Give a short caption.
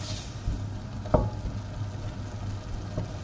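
Lamb pieces sizzling as they sauté in a stainless steel pot, stirred with a wooden spoon that knocks against the pot a few times.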